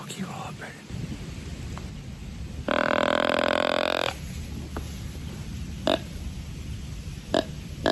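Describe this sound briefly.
Deer grunt tube blown by mouth, imitating a buck's grunt.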